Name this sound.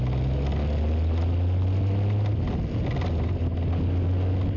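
motorcycle engine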